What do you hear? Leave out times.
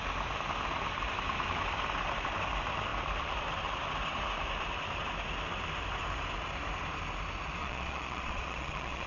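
Motorized toy trains running on plastic track: a steady whir of small electric motors and gears.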